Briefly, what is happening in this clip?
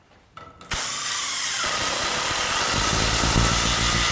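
Makita XDI16 cordless impact driver hammering long Spax wood screws into softwood timber, a steady pounding whirr.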